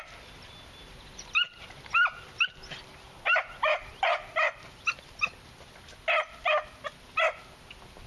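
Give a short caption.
Beagle pups yipping and barking in clusters of short, high yelps, on and off, while trailing a scent with noses down: young hounds giving voice on a track.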